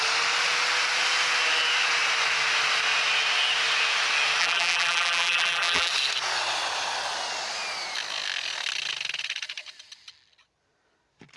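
Angle grinder spinning a CD in place of a cutting disc, starting abruptly and running loud with a steady whine while the CD is pressed against a mobile phone. About six and a half seconds in it is switched off and the whine falls in pitch as it spins down, dying out about ten and a half seconds in.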